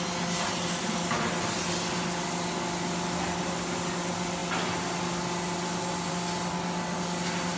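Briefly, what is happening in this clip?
80 kJ CNC hydraulic die forging hammer striking a hot billet.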